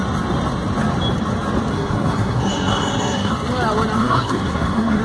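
Steady street traffic noise with faint voices in the background, and a brief faint high tone a little past the middle.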